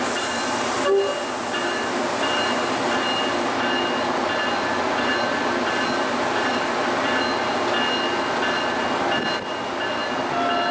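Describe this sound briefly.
Tri-Rail bilevel commuter train at close range, starting to move with its coaches rolling past: a steady mechanical whine over a dense rumble throughout.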